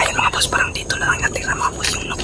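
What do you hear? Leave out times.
A person whispering in a hushed voice, with leaves rustling and brushing close by.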